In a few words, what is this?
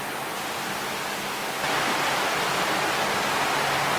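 rain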